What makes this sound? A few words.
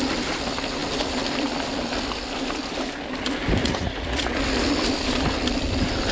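motor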